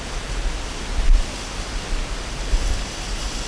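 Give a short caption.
Footsteps swishing through tall dry prairie grass with wind rumbling on the microphone.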